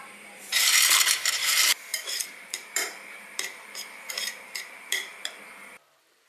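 Metal cutlery clinking and scraping against a ceramic bowl as cooked carrots and broccoli are cut and stirred, a run of sharp clicks. Before the clicks, starting about half a second in, comes a loud noisy stretch lasting about a second. The sound stops abruptly about five and a half seconds in.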